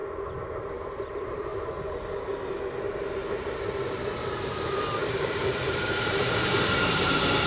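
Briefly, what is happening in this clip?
An electric multiple unit passenger train approaching and passing close by.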